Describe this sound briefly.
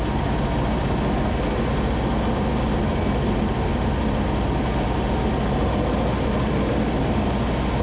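Kubota M6060 tractor's diesel engine running steadily under load as it pushes snow with its front blade, with a steady whine above the engine sound.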